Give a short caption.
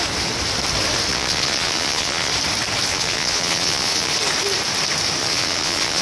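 Steady rain falling on garden plants and puddled paving, an even hiss with no breaks.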